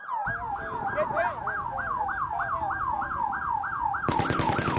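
Emergency vehicle siren in yelp mode, its pitch sweeping rapidly up and down about three times a second. In the last second a rapid burst of automatic gunfire, about ten shots a second, cuts in over it.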